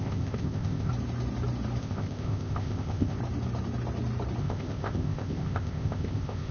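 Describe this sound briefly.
Consul 13 kg Maxi Economia (CWE13AB) top-loading washing machine running, its load turning in the basket.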